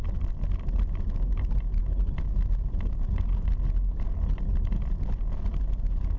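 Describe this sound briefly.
Car driving along a dirt road, heard from inside the cabin: a steady low rumble of engine and tyres on the unpaved surface.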